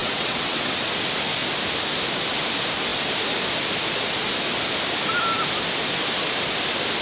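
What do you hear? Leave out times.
Ornamental fountain running, its many water jets spraying and splashing back into the basin: a loud, steady rush of falling water.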